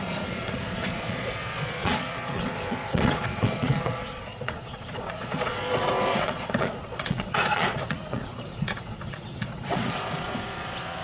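Hand work with a screwdriver on a small engine: a handful of sharp metal clicks and taps as tools and parts touch, over a faint steady hum.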